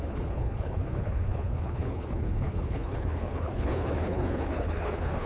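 Wind buffeting the microphone over ocean waves breaking and washing against the rocks of a jetty, the wash swelling about three and a half seconds in.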